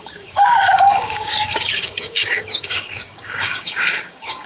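Green sugarcane being chewed and peeled: scattered faint crunching, tearing strokes. A short, high call sounds about half a second in.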